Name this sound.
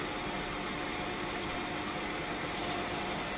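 lathe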